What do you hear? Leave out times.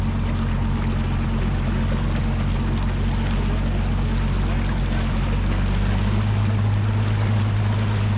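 Bass boat's outboard motor running at low, steady speed, its note shifting slightly a few times, with water and wind noise over it.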